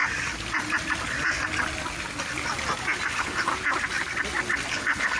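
Domestic ducks quacking: many short, sharp quacks in quick irregular runs, often two or three close together.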